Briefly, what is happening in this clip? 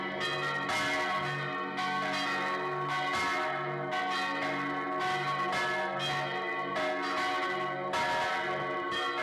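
Several church bells swinging on motor-driven yokes, ringing a continuous loud peal heard close up inside the belfry. The strokes come rapidly and overlap, and each one rings on with many tones.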